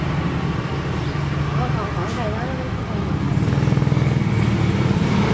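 Steady engine hum of nearby road traffic, a low motor drone that grows louder about halfway through.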